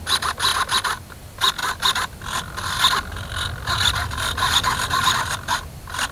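Handling noise picked up right at the foam flying wing's onboard keychain-camera microphone: irregular scraping and rubbing as the wing is turned over in the hands.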